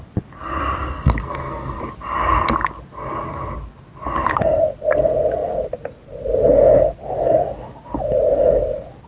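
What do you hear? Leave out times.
A snorkeler's breathing through the snorkel tube, heard underwater: slow, wheezy in-and-out breaths one after another, with a few sharp clicks.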